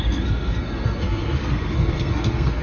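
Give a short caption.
A steady low outdoor rumble.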